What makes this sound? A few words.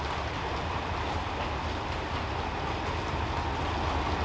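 diesel locomotive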